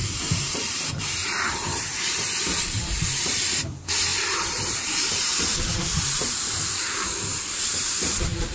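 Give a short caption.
Automatic folding-mask production line running.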